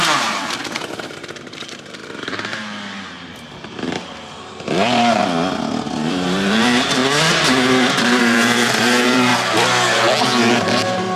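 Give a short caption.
KTM 150 SX two-stroke motocross bike ridden hard, its engine revving up and down in repeated surges as the throttle is opened and closed.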